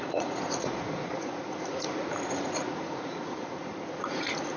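Fingers pushing soft raw minced-meat filling into a hollow yellow pepper: faint squishing of the stuffing, with a few small clicks, the sharpest about a third of a second in.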